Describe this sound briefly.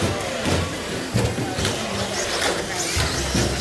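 Racing RC stock trucks in a large indoor hall: irregular sharp knocks and clacks as the trucks land and hit the track, over indistinct voices and hum echoing in the room.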